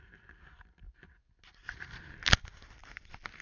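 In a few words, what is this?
camera handling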